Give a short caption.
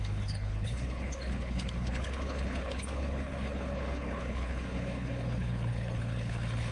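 Cat 257 tracked skid steer's diesel engine running steadily while the machine works its bucket and turns on its rubber tracks.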